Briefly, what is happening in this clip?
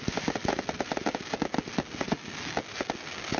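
Fireworks finale.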